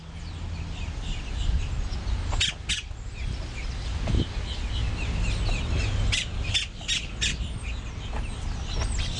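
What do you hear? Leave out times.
Boat-tailed grackles calling.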